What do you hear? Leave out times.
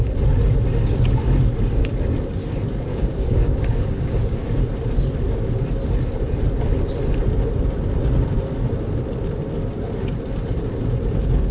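Steady low rumble of wind and road noise on a camera riding along a street.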